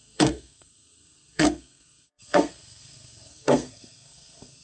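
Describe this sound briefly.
Wood struck hard with a heavy tool.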